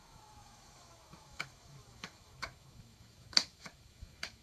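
A handful of sharp, irregular clicks and snaps, the loudest about two-thirds of the way through, from hand tools working a fiberglass leg cast open during cast removal.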